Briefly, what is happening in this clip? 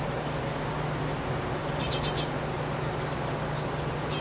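Great tit nestlings begging.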